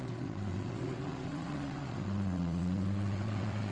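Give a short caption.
1984 Toyota pickup's engine running as the truck drives a muddy trail, its pitch rising and falling with the throttle several times. It grows steadily louder as the truck comes closer.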